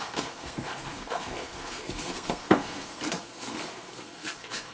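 Lab/hound mix puppy scrambling and rolling on carpet: irregular scuffling and rustling with small dog noises, and one sharp knock about two and a half seconds in.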